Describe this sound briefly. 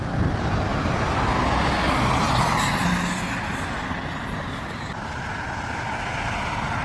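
Road traffic going by: two vehicles pass one after the other.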